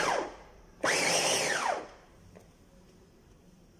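Orpat 250 W electric vegetable chopper's motor chopping carrot: it winds down with a falling whine, is pulsed again for about a second, and spins down once more.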